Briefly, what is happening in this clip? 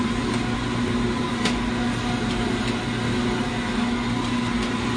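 500 kg ribbon mixer running, its motor and gear drive turning the ribbon agitator in the trough: a steady hum with scattered sharp ticks.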